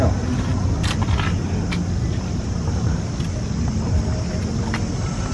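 Indistinct voices of people close by over a steady low rumble, with a few faint clicks.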